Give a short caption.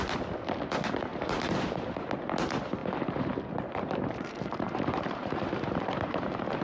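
Many fireworks going off at once across a town: dense, continuous crackling and popping of rockets and firecrackers near and far.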